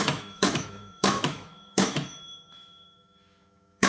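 A 1950 Gottlieb Madison Square Gardens electro-mechanical pinball machine's scoring bell, struck about eight times in quick pairs and singles. Each strike is a sharp clack followed by a ringing tone, with a pause of over a second before the last two.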